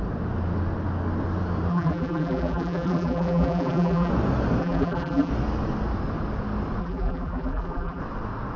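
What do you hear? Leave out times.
Steady road traffic on a wide city street: cars and buses passing.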